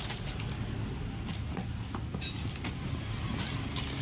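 Plastic packets of LED lights rustling and crinkling as they are handled, with a few sharp clicks, over a steady low rumble.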